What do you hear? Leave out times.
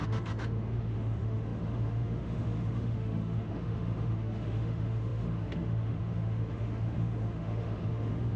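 Outboard motor idling steadily, an even low hum.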